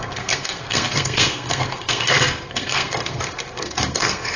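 Light, irregular clicks and taps of a steel tape measure being handled against a drain outlet while measuring, with a few sharper clicks about one, two and four seconds in.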